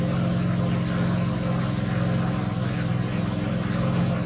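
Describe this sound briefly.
A steady low mechanical hum with a constant hiss over it, unchanging throughout.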